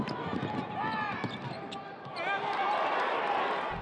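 Basketball game sound: the ball dribbling and sneakers squeaking on the hardwood court, with voices, and crowd noise swelling about two and a half seconds in.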